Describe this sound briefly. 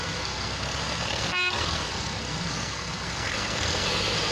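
Diesel engines of farm tractors and a semi-truck running together under load as they pull the truck out of deep beet pulp.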